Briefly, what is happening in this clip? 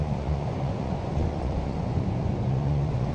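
Jet boat engine running steadily under rushing water and wind noise on the microphone.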